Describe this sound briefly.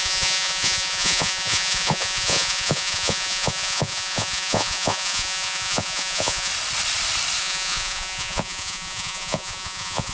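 Food sizzling in a frying pan while it is stirred, with a steady hiss and a utensil repeatedly clicking and scraping against the pan.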